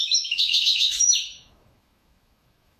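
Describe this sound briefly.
European goldfinch singing in two bursts of rapid, jangling twitters.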